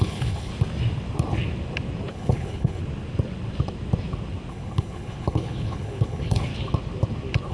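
Footballs being kicked back and forth during a passing drill: a run of sharp, irregular thuds, about two a second.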